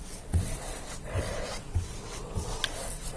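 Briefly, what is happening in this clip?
Stencil brush dabbing and scrubbing chalk paint through a stencil onto paper.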